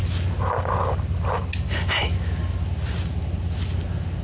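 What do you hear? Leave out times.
Long-haired German Shepherd puppy in the grass.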